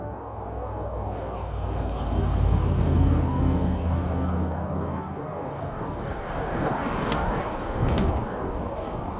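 A low rumble that swells for about three seconds and then eases off. Sharp knocks about seven and eight seconds in, as a longboard's deck and wheels strike the asphalt during a flip trick.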